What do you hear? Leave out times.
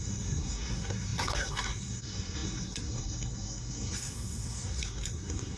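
Steady high-pitched insect drone over a low outdoor rumble.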